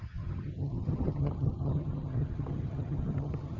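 Wind buffeting the phone's microphone outdoors, an irregular gusty low rumble with no clear tones.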